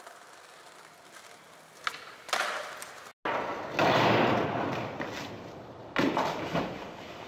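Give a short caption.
A skateboard slam on concrete steps: two hard impacts of board and body hitting the ground.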